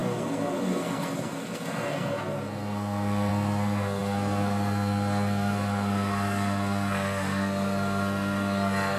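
Excavator-mounted piling rigs working, with an earth auger and a vibratory pile hammer, their diesel engines and hydraulics running. The sound is uneven at first, then about two seconds in it settles into a loud, steady drone.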